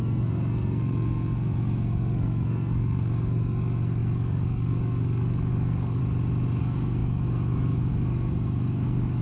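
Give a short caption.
1996 Harley-Davidson XLH883 Sportster's air-cooled 883 cc V-twin running under way at a steady cruise.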